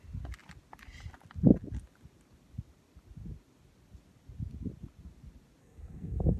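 Handling noise from an AR-style pistol being readied: irregular low thumps and rustling with a few light clicks, the heaviest thump about one and a half seconds in. No shots are fired.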